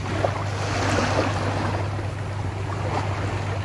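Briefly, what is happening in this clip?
Small waves lapping and washing up onto a sandy beach.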